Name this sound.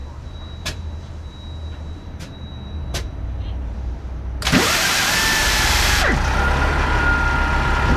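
bus engine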